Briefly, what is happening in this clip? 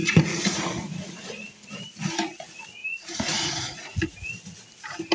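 A hand rummaging through the straw of a chicken nest box, with rustling that comes and goes and a few sharp clicks.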